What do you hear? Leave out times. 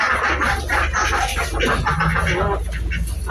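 Backyard village ducks and chickens calling.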